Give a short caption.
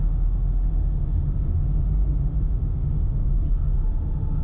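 Busy city road traffic heard from a moving vehicle: a loud, steady low rumble of engines and road noise.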